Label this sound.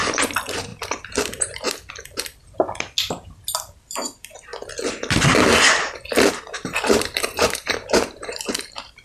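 chewing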